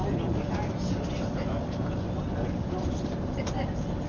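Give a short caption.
Inside a Class 220 Voyager diesel-electric train pulling away from a station.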